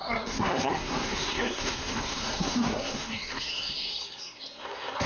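Wild animal calls and growls, with a loud call at the start and a harsh hiss from a Eurasian lynx near the end.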